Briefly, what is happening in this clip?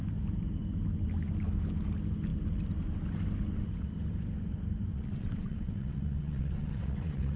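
Steady low rumble of wind buffeting the microphone and water moving against a plastic kayak hull.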